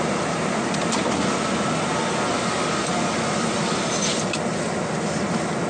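Steady low rumble of a car's interior while driving, heard from inside the cabin. A short, sharp knock a little over three and a half seconds in stands out above it.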